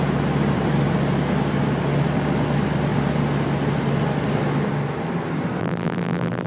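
Fan running steadily: an even whooshing hiss with a low hum underneath. The lowest part of the hum drops away about five seconds in.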